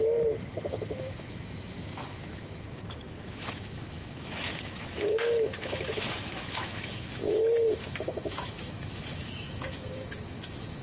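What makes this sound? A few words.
pigeon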